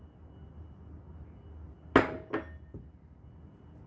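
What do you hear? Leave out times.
Stainless steel kitchenware clanking while flour is sifted over a steel mixing bowl: a few light ticks.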